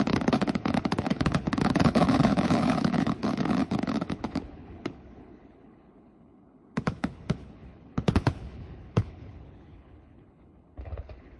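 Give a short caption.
Pirotecnica Senatore fireworks display.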